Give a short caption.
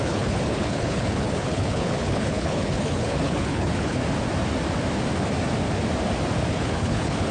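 River water rushing over rapids and falls: a steady, even rush.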